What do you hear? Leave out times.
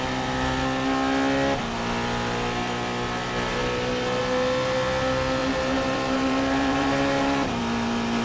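Porsche 919 Hybrid Evo race car at full racing speed, heard from on board.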